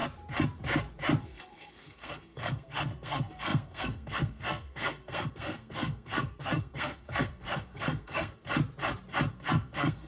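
A carrot being grated on a stainless steel box grater: rhythmic rasping strokes, about three a second, with a short lull about a second in.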